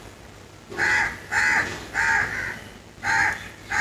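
A bird calling faintly: three short calls a little over half a second apart, then two more after a pause, the last near the end.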